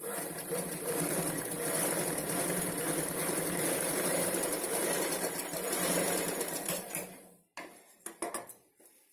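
Domestic straight-stitch sewing machine running steadily as it stitches a seam in cotton blouse fabric, stopping about seven seconds in with a few sharp clicks. Then scattered soft clicks and cloth rustling as the fabric is pulled out from under the presser foot.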